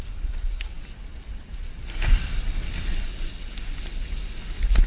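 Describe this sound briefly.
Mountain bike ridden fast over a rough dirt forest track: wind rumbling on the camera's microphone, with the bike rattling and scattered sharp clicks and knocks from bumps.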